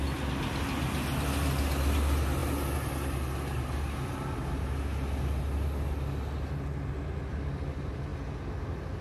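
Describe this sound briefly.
Highway traffic going by: heavy truck and other vehicle engines with a deep rumble and tyre noise.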